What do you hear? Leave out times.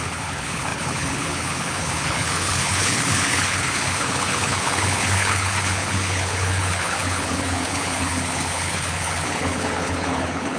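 Model train rolling past close by on its track: a steady rumble of wheels and motor.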